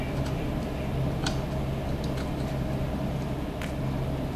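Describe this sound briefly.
Small metal screws and spacers clicking and clinking as they are handled and fitted into metal chassis corner pieces during kit assembly.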